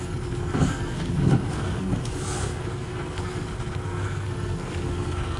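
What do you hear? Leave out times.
Steady road and engine rumble inside a moving truck's cab, with a constant hum.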